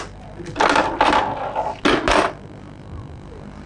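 Coins dropping into a lifeboat charity collection box, clinking and rattling inside it in three short bursts, the middle one the longest.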